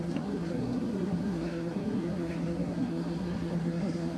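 A steady low hum at one fixed pitch, like a running kitchen appliance or electrical hum, with a faint click or two.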